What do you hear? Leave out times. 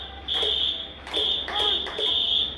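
A shrill, single-pitched cheering whistle blown in five blasts of varying length, mixed with voices shouting along from the stands.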